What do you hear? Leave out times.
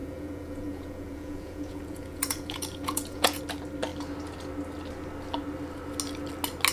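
Husky taking meat off a metal fork and chewing: wet mouth smacks and clicks.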